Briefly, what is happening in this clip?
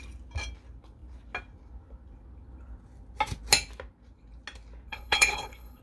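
Kitchen knife cutting tomatoes held in the hand, with scattered clicks and clinks of the knife against a ceramic plate.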